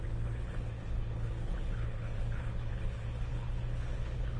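Ford Ranger FX4 Max diesel pickup driving along a rough rocky and gravel track, a steady low engine and road drone with a few light rattles.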